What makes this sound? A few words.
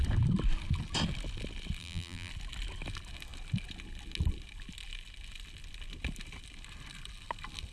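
scuba bubbles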